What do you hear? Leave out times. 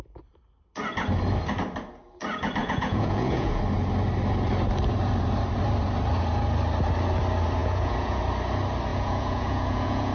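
Yamaha MT-09 Tracer's three-cylinder engine being started.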